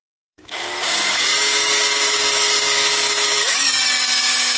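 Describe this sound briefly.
Power drill with a center-drill countersink bit drilling out the rivet on a diecast toy car's base.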